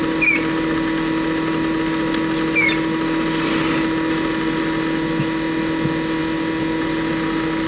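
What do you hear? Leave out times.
Steady electrical hum of a running egg incubator.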